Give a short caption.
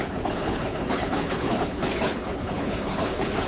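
Aboard a CRT/CTA 4000-series rapid-transit car under way: steady running noise of its wheels and old traction motors, with the clickety-clack of wheels over rail joints.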